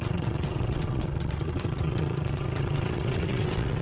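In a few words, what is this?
wind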